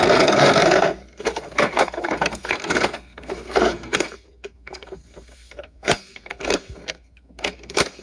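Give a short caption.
A plastic toy ambulance being handled: irregular clicks and clacks of its plastic body and rear doors, with bursts of scraping and rustling against the cardboard box.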